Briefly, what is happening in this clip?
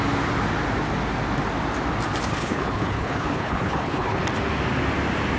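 Street ambience.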